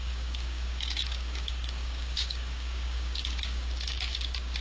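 Computer keyboard typing: faint, irregular keystrokes in short clusters, over a steady low hum.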